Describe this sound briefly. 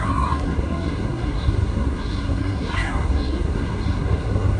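Stray cats meowing, about six meows spread out with gaps between them, each rising and falling in pitch.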